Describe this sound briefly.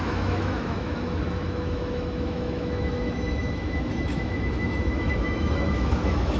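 Low-floor trams (an Alstom Citadis and a Bombardier Flexity) running on street track.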